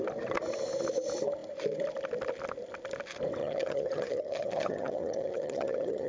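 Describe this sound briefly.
Underwater sound of scuba diving: a diver breathing through a regulator.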